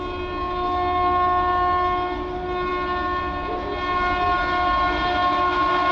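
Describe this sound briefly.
WAP7 electric locomotive of a Shatabdi Express blowing its horn as it approaches at about 130 km/h: one long blast, a short break.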